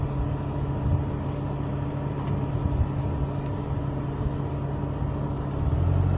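A vehicle engine idling with a steady hum. A low wind rumble on the microphone builds near the end.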